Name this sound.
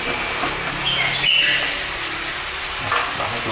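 simmering pan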